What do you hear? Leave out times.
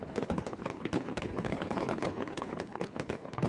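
Fireworks display: aerial shells bursting in a dense, continuous barrage of bangs and crackling.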